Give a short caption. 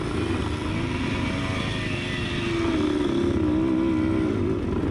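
Suzuki TS100 two-stroke single-cylinder dirt bike engine running under way on a trail ride, its pitch repeatedly rising and falling as the throttle is opened and closed.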